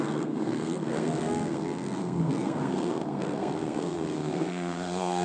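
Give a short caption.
Several modified underbone racing motorcycle engines revving hard, their pitches rising and falling and overlapping as the bikes race around a dirt grasstrack.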